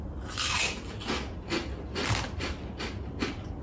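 Close crunching and chewing of a wasabi Doritos chip eaten together with a Korean shrimp cracker: a run of crisp crunches, about three a second.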